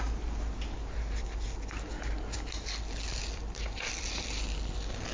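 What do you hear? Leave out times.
Handling noises of an adhesive-backed foam pad being peeled, marked with a pen and pressed against a plastic wheel shell.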